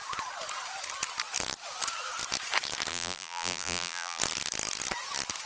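Concrete pavers being laid on a gravel bed: gritty scraping of gravel and stone, with many sharp clicks and knocks as the pavers are set and tapped down with a hammer.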